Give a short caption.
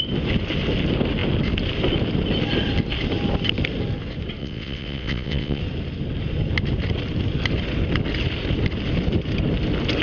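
Mountain bike ridden fast down a rough dirt trail: a continuous rattle and rumble of tyres, chain and frame over the bumps, with a thin high squeal that comes and goes many times.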